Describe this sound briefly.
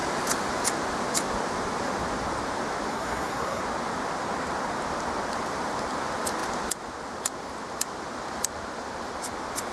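Steady rush of wind, with a scattering of sharp, short clicks and snaps that come in two clusters.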